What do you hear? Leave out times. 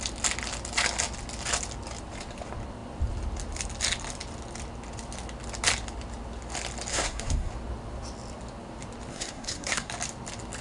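Foil trading-card pack wrappers being torn open and crinkled by hand, with cards handled between them.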